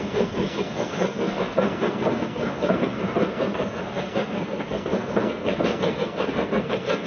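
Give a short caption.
S&DJR 7F 2-8-0 steam locomotive No. 53809 working a train past.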